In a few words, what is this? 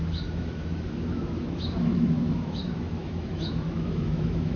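bird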